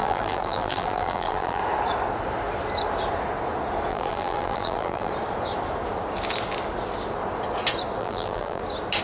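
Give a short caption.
Steady high-pitched insect chorus, with occasional sharp taps and clicks of sheet-metal nest-box panels being handled and fitted.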